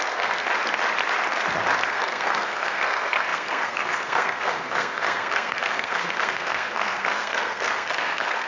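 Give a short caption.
Audience applauding steadily throughout, many hands clapping together.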